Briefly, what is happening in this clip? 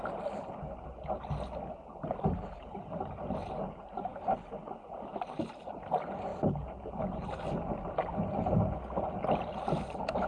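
Sea water rushing and splashing along the hull of a Stealth 475 fishing ski as it is paddled downwind through chop, with frequent short splashes from paddle strokes and waves.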